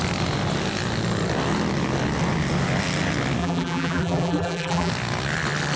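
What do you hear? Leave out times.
Several motocross dirt-bike engines running on the track, revving up and down through the gears. Pitches rise and fall and overlap as bikes pass.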